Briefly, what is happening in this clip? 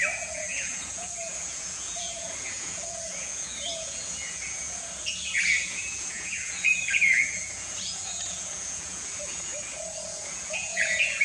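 Wild birds calling in a forest: several bouts of loud chirping calls.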